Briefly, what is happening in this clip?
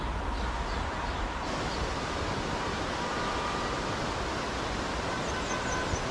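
Steady rushing noise of a shallow river running over a low weir.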